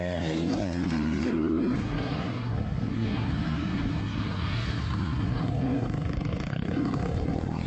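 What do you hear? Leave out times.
Motocross bike engine heard from a GoPro on the bike or rider, running hard with the revs rising and falling again and again.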